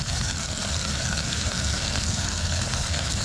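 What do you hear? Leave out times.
Chopped onion, sweet corn and tomato sizzling as they fry in an aluminium pot, a steady hiss.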